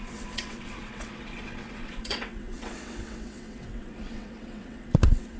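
Low steady hum in a workshop, with a few faint clicks of tools being handled and one heavier thump about five seconds in.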